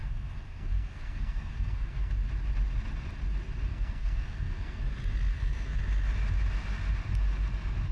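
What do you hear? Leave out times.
Wind and road noise buffeting the camera microphone on a moving motorcycle, a heavy fluttering rumble.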